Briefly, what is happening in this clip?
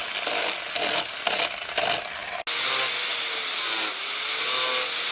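Electric angle grinder with a rubber backing pad sanding a wooden knife handle. The motor whine sags and recovers over and over as the pad is pressed into the wood and eased off.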